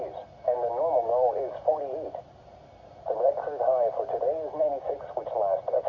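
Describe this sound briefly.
Automated NOAA Weather Radio voice reading the forecast broadcast from a Midland weather alert radio's small speaker. It sounds thin and narrow, in phrases with short pauses between them.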